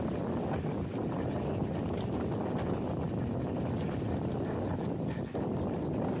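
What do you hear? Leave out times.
Wind buffeting the camera microphone and mountain bike tyres rolling over sandy dirt on a trail descent, with scattered knocks and rattles from the bike.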